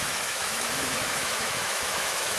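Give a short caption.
Steady rush of aqueduct water churning out below a concrete check structure's gates.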